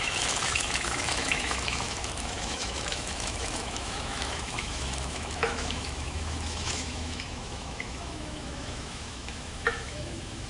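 Spring rolls frying in hot oil: a soft, steady sizzle that slowly fades as the rolls are lifted out. Two light metal clicks from tongs against a wire strainer come about six and ten seconds in.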